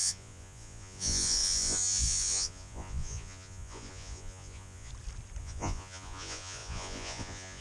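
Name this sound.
fishing reel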